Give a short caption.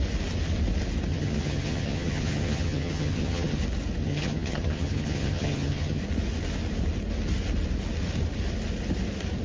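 Heavy rain beating on a moving car, with tyres hissing on the flooded road, heard from inside the cabin over a steady low rumble.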